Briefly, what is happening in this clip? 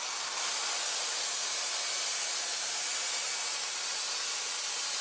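Five-axis CNC machining center finish-milling an aluminium impeller: a steady whine of several tones from the spindle and cut.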